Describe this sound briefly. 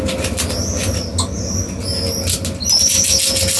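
Eurasian red squirrel gnawing an apricot pit, its teeth scraping in fast, rapid strokes.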